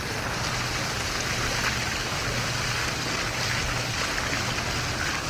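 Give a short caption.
A duck calling.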